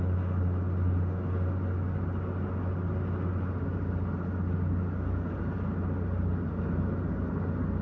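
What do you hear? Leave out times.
Helicopter hovering close by: its engine and rotors make a steady low rumble, heard through the glass of a high-rise window.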